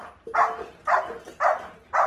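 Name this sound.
dog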